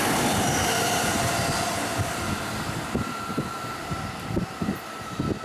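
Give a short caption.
Commuter electric train, a JR West 207 series, braking into the station.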